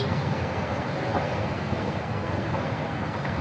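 Steady low rumble of a vehicle driving on an unpaved road, with a brief high-pitched tone right at the start.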